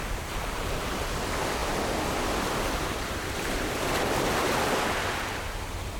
赤崁村, Baisha Township - Sound of the waves
Sound of the waves, at the beach
Zoom H6 Rode NT4
22 October 2014, 11:29